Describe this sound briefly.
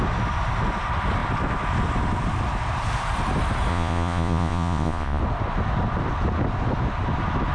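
Steady rushing wind noise on the camera microphone of a road bike ridden at race speed, with a constant whirring hum beneath it.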